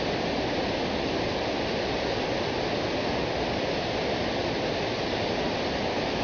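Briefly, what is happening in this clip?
Muddy river in flood rushing through white-water rapids: a steady rush of water.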